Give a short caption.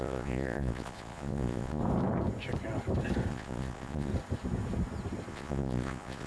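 Handheld walking outdoors.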